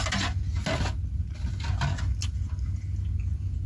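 Aluminium foil food tray being handled, with a few light crinkles and sharp clicks, alongside quiet chewing, over a steady low hum.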